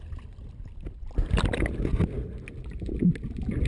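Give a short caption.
Water sloshing and bumping against a GoPro in its underwater housing while a spearfisher swims and dives.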